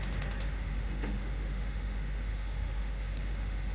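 Induction cooktop running under a pot of water: a steady hum of its fan and coil, with a rapid high-pitched ticking buzz that cuts off under a second in.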